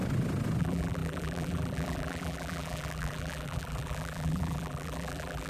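Helicopter running overhead or aboard: a steady rotor rumble under a wide hiss of engine and air noise.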